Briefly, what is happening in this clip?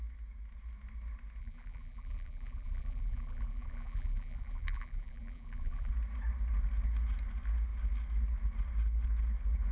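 Off-road 4x4 driving down a rough dirt track, heard as a steady low rumble through a hood-mounted camera, with wind buffeting the microphone and a few sharp knocks.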